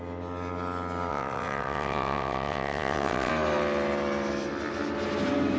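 Sport motorcycle engines running hard on a racetrack as two bikes pass, a steady high-revving drone whose pitch slowly falls. The sound fades up over the first second.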